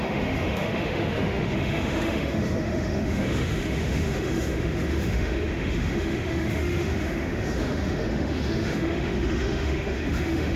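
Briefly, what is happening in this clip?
Freight cars of a Norfolk Southern mixed freight train (covered hoppers and tank cars) rolling past close by: a loud, steady rumble of steel wheels on the rails, with clatter from the trucks.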